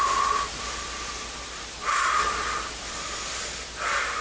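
A man's forceful breaths during a floor exercise, three of them about two seconds apart, the first loudest and the last faint.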